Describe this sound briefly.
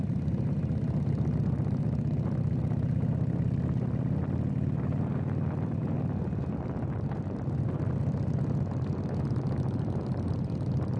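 Harley-Davidson Sportster air-cooled V-twin motorcycle engine running steadily at cruising speed, heard from the saddle with wind rushing over the microphone.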